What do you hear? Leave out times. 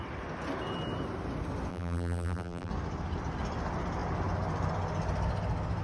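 Amtrak Pacific Surfliner train standing at a platform, its locomotive and coach air-conditioning running with a steady low hum and rumble.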